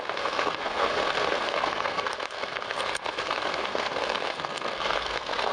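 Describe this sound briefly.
A large grass and brush fire burning steadily with a dense crackle, scattered with sharper pops.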